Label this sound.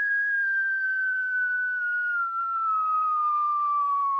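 whistling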